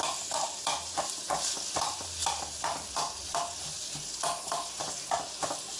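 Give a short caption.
Sliced onions, garlic, ginger and green chillies sizzling in hot oil in a metal kadai while a metal spatula stirs them.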